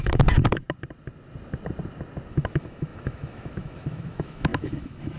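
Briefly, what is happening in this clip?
Wind on the microphone over ocean surf.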